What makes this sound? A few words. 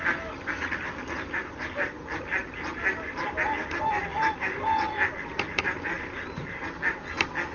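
waterfowl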